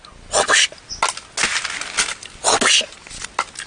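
A man's voice in short, breathy, indistinct bursts with pauses between them: quiet half-spoken sounds rather than clear words.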